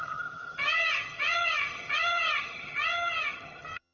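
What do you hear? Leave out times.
Indian peafowl calling: loud, wailing, pitch-arching calls.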